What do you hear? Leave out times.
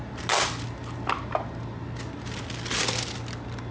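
Brown masking paper crinkling and masking tape being pulled and torn, in several short bursts over a steady low hum.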